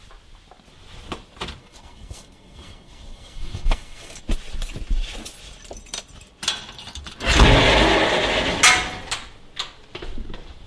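Keys jangling among small clicks and knocks, then a loud rustling rush about eight seconds in, ended by a sharp knock.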